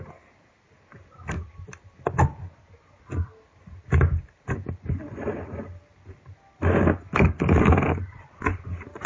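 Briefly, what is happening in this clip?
Homemade slime being pressed, pulled and slapped against a tabletop by hand, giving irregular clicks and squishy pops.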